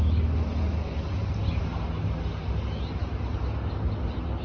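Low steady background hum with faint, scattered bird chirps.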